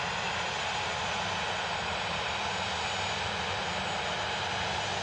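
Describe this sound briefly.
The Dassault Falcon 8X's three Pratt & Whitney Canada PW307D turbofans running at low taxi power: a steady jet whine with thin high tones.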